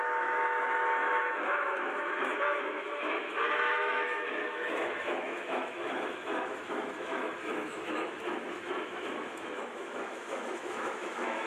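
Lionel Empire State Express Hudson model steam locomotive blowing its whistle twice, a held blast at the start and another about four seconds in. Then the steady rumble of the passing train, with rapid clicking of wheels over the track.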